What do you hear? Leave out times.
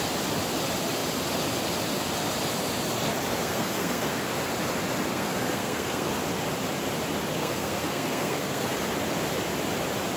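Loud, steady rushing of the Swat River's white water tumbling over boulders in fast rapids.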